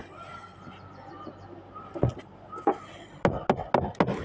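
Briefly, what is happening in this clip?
A hammer striking the handle of a screwdriver used as a chisel on a hard surface.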